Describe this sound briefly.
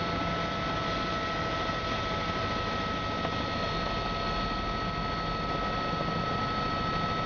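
Steady, loud cabin drone of a small sightseeing aircraft in flight, engine and rotor noise heard from inside, with a constant high whine over it.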